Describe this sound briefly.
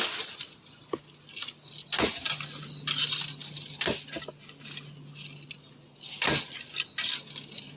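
Bamboo being chopped by hand.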